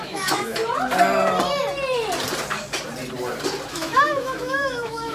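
A young girl's high voice making drawn-out, wordless sounds that rise and fall in pitch: one long arching sound about half a second in, and a run of wavering ones near the end.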